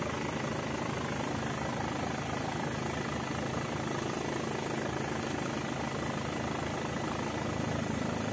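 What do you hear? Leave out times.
Steady cabin noise of a low-flying aircraft, most like a helicopter's engine and rotor, heard from on board with a fast flutter underneath.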